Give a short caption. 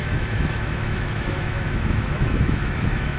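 Motorcycle riding along a road: wind buffets the microphone in a steady, gusty rumble, with the engine running underneath.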